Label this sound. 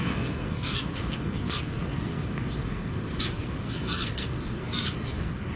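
sparrow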